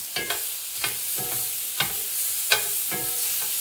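Mushrooms and minced garlic sizzling in oil in a cast iron skillet. A metal spoon clinks and scrapes against the pan about seven times as they are stirred, loudest about three-quarters of the way through.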